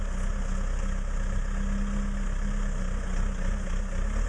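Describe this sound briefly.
Weidemann T6025 CC70 telehandler's diesel engine running at a steady speed.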